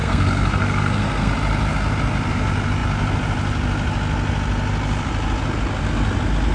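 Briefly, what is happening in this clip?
Diesel engines of heavy earthmoving machinery running continuously.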